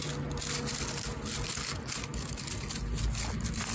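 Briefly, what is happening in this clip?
A cat eating fish with its head down in dry grass.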